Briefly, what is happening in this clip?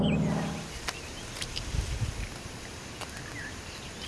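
Outdoor ambience with birds chirping now and then and a few sharp clicks.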